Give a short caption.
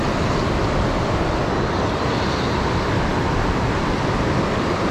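Steady rushing noise of fast river water mixed with air moving past the microphone, even in level with no distinct events.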